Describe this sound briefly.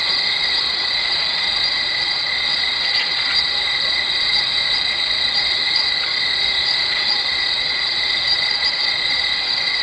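Night chorus of crickets: a steady, unbroken high-pitched trilling.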